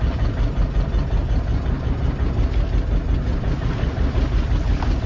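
Small fishing boat's engine idling with a steady low rumble.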